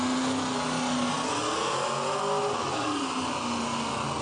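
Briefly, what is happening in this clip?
Chevrolet C-10 pickup's engine running under load as the truck churns through deep mud.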